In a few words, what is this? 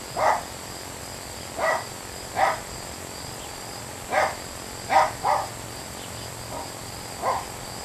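cricket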